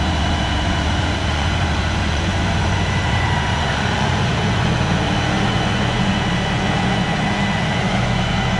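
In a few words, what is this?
engine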